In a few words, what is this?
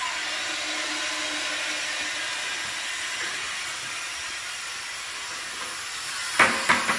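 freeze dryer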